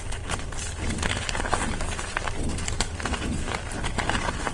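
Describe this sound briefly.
Hands crushing and squeezing crumbly lumps of reformed gym chalk, a steady dense crunching and crackling as the chunks break apart.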